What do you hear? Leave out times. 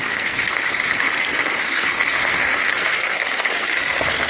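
Roof gravel being vacuumed through a long suction pipe: a steady, dense rattle of pebbles hitting the pipe walls with a rush of air.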